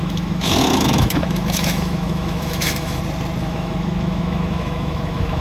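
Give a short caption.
Boat engine idling steadily with a low hum.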